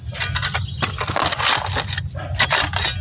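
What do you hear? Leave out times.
Minelab Go-Find 44 metal detector giving a run of short repeated beeps as its coil passes over a buried target.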